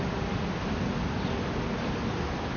Quiet Sunday morning in the pedestrian zone, shops are closed, some people passing by, a little traffic in a distance, birds (sparrows and gulls), distant church bells and 10 o'clock chimes of the town hall clock. Sony PCM-A10 recorder with xy microphone and furry windjammer.
Schleswig-Holstein, Deutschland, 30 May 2021